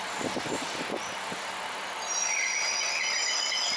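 Wheels of a receding passenger train squealing: a high, wavering metal-on-metal squeal of several tones sets in about two seconds in, after a few faint clicks.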